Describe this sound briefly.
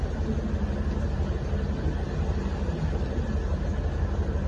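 Vehicle engine idling steadily, a low, even hum heard from inside the cabin of an off-road vehicle.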